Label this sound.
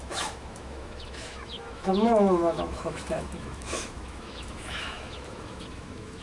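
vocal call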